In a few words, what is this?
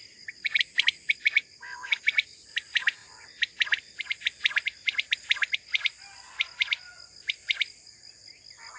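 quail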